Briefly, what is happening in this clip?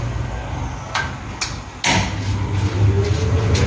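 Light metallic clicks and knocks from a stainless-steel drying cabinet as skewers of smoked herring are hung inside and the cabinet is closed.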